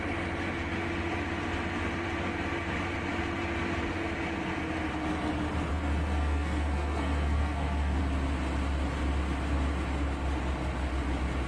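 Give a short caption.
Shacman dump truck's diesel engine running steadily as its hydraulic hoist raises the tipper bed to dump a load of river sand.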